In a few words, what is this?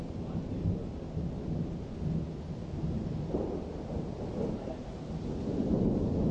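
thunder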